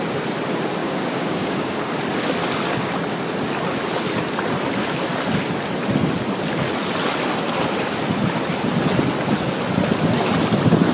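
Fast floodwater rushing across a road in a steady wash of moving water, with wind gusting on the microphone.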